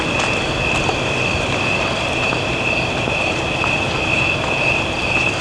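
Crickets trilling in one steady, unbroken high tone, with a few faint ticks scattered through.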